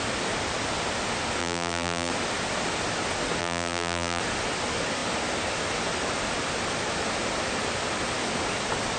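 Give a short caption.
A hammer driving nails into the wooden roof boards of a plank gazebo.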